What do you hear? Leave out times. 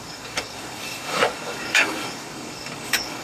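Steady high insect trilling, broken by a few sharp clicks and knocks.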